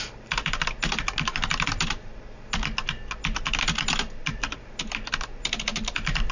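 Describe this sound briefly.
Typing on a computer keyboard: quick runs of key clicks.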